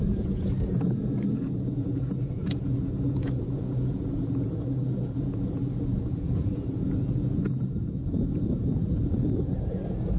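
A steady, low motor drone with a rumble, with a few faint knocks now and then.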